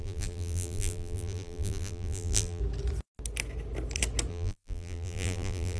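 Clear sticky tape pulled off a plastic desk dispenser and torn on its cutter, a run of crackling clicks, followed by fingers folding the tape and pressing it onto paper. The sound cuts off abruptly a few times, over a low steady hum.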